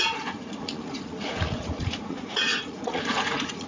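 Boiled flat beans being mashed and squeezed by hand in a stainless steel bowl for bhorta: soft squelching and rubbing, with a few ringing clinks of the steel bowl, the loudest about a quarter second in and near two and a half seconds in.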